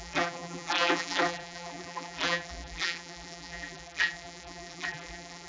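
Handheld calculator keys being pressed: about nine sharp, irregular clicks and taps, the loudest a little after one second and at about two seconds in.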